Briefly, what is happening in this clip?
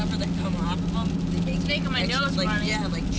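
Steady low drone of engine and road noise inside a moving Jeep's cabin. Brief bits of voice sound come and go over it.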